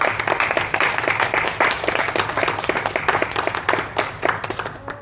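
Applause from a small group: dense, irregular hand clapping that cuts off abruptly near the end.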